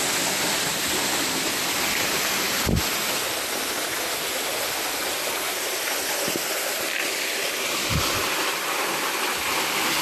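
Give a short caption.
Steady rushing of a canyon stream and small waterfall.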